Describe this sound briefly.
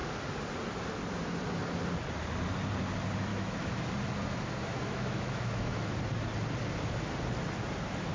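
Steady rushing and sloshing of floodwater as vehicles drive through the flooded road.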